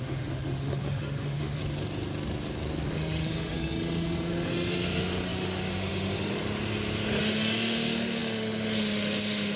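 Diesel pulling tractor's engine running hard at the start of a pull, its pitch climbing steadily over several seconds as it throttles up under load, then easing slightly near the end.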